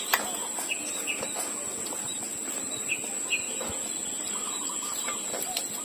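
Puppies suckling from their mother: faint sucking and smacking clicks, with a few short high chirps and a steady faint high-pitched whine.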